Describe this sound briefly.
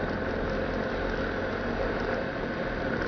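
Enduro motorcycle engine running at speed on a dirt track, under heavy wind noise on the on-board camera's microphone.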